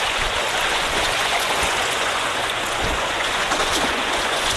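Water of a shallow rocky stream running over stones, a steady, even rush.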